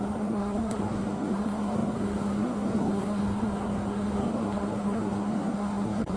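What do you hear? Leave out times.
Steady mechanical hum with one constant low tone, heard inside a railway passenger coach.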